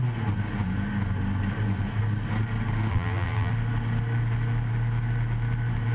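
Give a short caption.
Racing stock car's 1300 cc engine running hard under load, heard from inside the stripped cabin, holding a steady pitch for most of the time.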